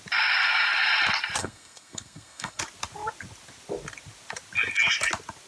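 Light clicks and taps of handling, with a steady hiss lasting about a second near the start.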